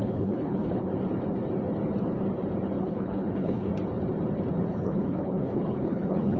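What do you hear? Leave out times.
Dump truck engine droning at a steady pitch, with road noise, while cruising at a constant speed.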